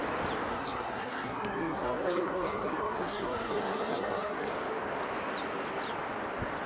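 Jet airliner flying low overhead, its engine noise a steady rush that eases slightly, while a small bird chirps again and again in short, high, falling notes.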